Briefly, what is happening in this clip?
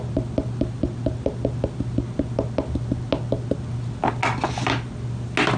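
Small ink pad dabbed rapidly onto a clear stamp on a plastic stamping-platform lid.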